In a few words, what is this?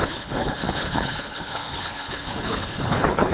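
RC boat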